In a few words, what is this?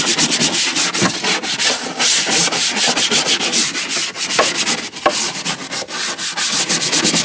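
scrubbing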